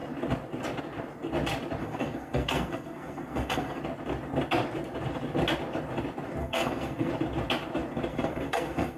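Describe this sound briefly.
Whirlpool FreshCare+ front-loading washing machine turning its drum.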